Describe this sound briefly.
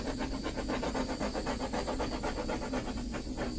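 A hand rubbing a soft wipe quickly back and forth over the wet surface of a poured acrylic painting, a fast run of dry swishing strokes, over a steady low hum. The rubbing is wiping back the top paint layer to bring up the cells beneath.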